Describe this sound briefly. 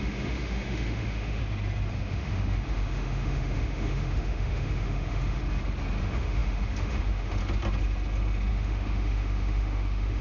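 John Deere tractor engine running under way, heard from inside the cab.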